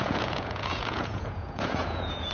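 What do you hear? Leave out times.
Consumer fireworks being set off.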